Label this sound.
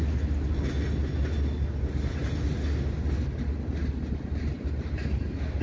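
train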